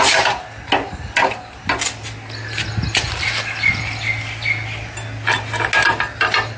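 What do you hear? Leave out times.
Scattered clicks and knocks of a used roof rack's rusty steel foot brackets being handled.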